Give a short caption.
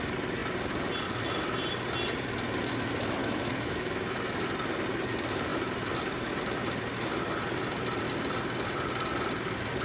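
Motorized sugarcane juice press running steadily, its ridged rollers crushing cane stalks fed in by hand.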